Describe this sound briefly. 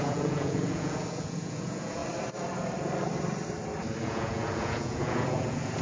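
Aircraft flying overhead at a distance: a steady engine drone with a slowly shifting sweep in its tone.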